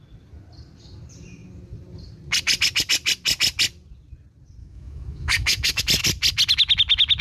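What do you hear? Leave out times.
Grey-cheeked bulbul (cucak jenggot) giving about nine bursts of rapid chattering notes.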